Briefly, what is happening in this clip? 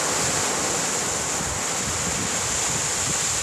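Small ocean waves breaking and washing up a pebbly beach: a steady rushing of surf, with wind buffeting the microphone as a low rumble.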